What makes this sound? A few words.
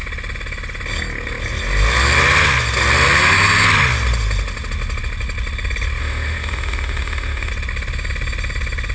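paramotor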